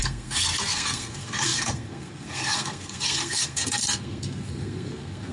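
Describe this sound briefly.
A muzzle-loading rifle being loaded through a long steel funnel.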